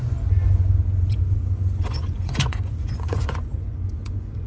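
Light clicks and taps from a smartphone being turned over and handled in the fingers, with one sharper click about two and a half seconds in, over a steady low hum.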